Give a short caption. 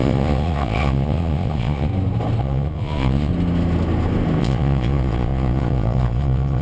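BMW E36 323ti's 2.5-litre straight-six heard from inside the cabin while driven hard.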